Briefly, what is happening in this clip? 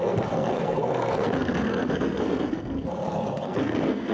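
Skateboard sound.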